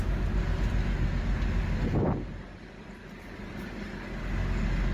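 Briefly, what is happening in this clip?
A truck-mounted crane's engine runs steadily while it lifts a concrete bucket.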